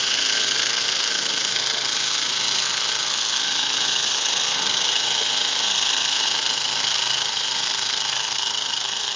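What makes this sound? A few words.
model steam engine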